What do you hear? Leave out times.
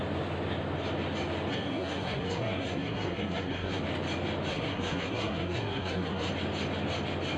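A saw cutting steadily through a slab of dried fish, an unbroken rasping with a low hum under it.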